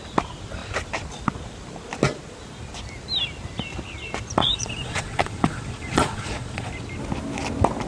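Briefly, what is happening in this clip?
Tennis ball knocked back and forth in a rally.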